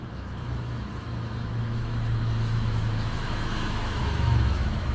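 Low engine rumble of a passing motor vehicle, building up and peaking about four and a half seconds in before easing off.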